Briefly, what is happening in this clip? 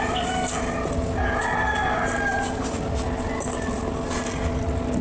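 A rooster crowing in the background over a steady hum.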